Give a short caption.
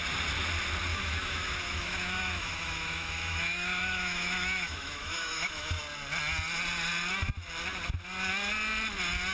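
Honda CR80 two-stroke single-cylinder engine of a shifter kart, recorded onboard, revving hard and falling back again and again as the kart accelerates out of corners and brakes into them.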